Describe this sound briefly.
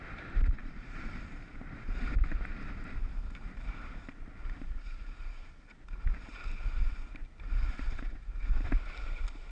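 Skis scraping and chattering over packed, bumpy snow, with wind rushing over the microphone and several sharp thumps as the skis hit bumps.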